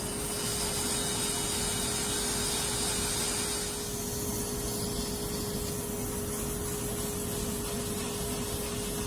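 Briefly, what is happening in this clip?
Wood lathe spinning a live-edge oak vase while a drill-driven sanding disc rubs against it.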